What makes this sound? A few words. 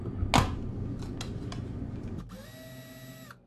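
cordless drill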